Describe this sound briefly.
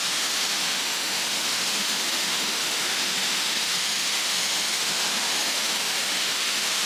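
Steam locomotive 60163 Tornado, a Peppercorn A1 Pacific, letting off steam with a loud, steady hiss as it moves slowly out of the platform.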